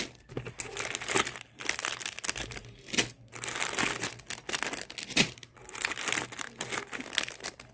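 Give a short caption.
Clear plastic packets and paper wrappers crinkling and rustling as they are handled and opened by hand, in irregular crackles.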